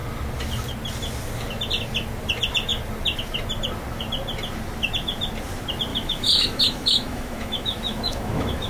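Domestic chick peeping: short high peeps in quick runs of three or four, with two louder, sharper calls about two-thirds of the way through.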